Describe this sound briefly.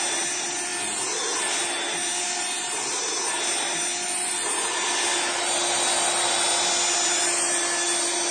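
Dirt Devil Ultra handheld vacuum cleaner running steadily with a high motor whine as its nozzle is worked over cloth upholstery, the suction hiss shifting as it moves.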